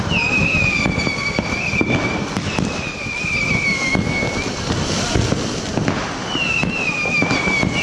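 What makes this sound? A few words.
fireworks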